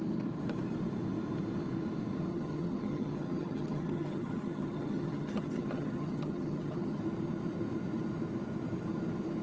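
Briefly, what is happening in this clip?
Steady cabin noise inside a Boeing 777-267 climbing out after takeoff: the rush of airflow with a steady hum from its Rolls-Royce Trent engines, heard from a window seat over the wing.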